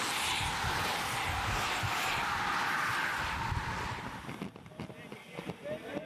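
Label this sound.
bicycles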